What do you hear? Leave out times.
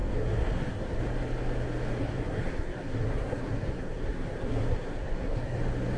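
Honda GL1800 Gold Wing motorcycle cruising at a steady speed: the flat-six engine's even low drone mixed with wind and road noise.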